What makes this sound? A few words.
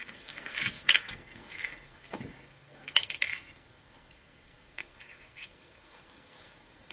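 fishing rig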